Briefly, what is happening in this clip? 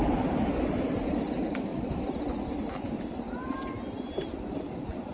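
Night insects, crickets among them, singing a steady high trill.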